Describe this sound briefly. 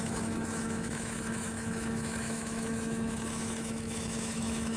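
MIG/MAG welding arc from a Fronius TPS 500i at about 290 A and 26.5 V, with 1.2 mm wire and argon-CO2 shielding gas: a steady spray-arc hiss and crackle over a low steady hum.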